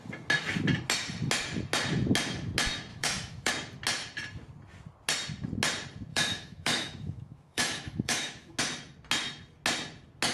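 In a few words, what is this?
hammer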